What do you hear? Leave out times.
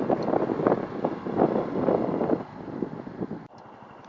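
Wind buffeting the microphone on a moving Honda Super Cub 110 motorcycle. It fades as the bike slows.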